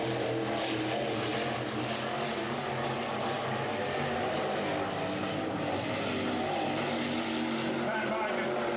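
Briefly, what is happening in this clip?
A field of IMCA Sport Mod race cars with V8 engines racing on a dirt oval, running loud and steady. The engine pitch rises and falls as cars pass.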